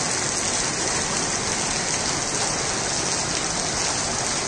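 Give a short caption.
Steady rain falling on a concrete rooftop terrace and its potted plants, an even hiss.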